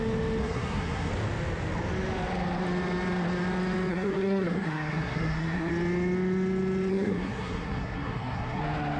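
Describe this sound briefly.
Rotax DD2 race kart's 125 cc two-stroke engine heard onboard at race speed. Its pitch climbs steadily under throttle, drops sharply several times as the driver lifts or brakes for corners, and climbs again out of each one.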